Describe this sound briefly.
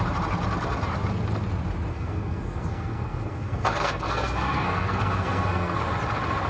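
Pontoon boat's outboard motor idling steadily.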